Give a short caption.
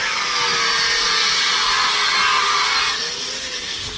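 Angle grinder working.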